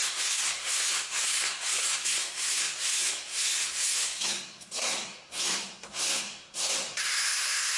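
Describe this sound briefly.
Band saw cutting an ash wood block with a steady hiss.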